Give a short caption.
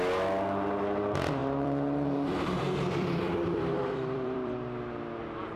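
Car engines accelerating hard one after another, each revving up through gear changes with the pitch climbing and dropping back at each shift.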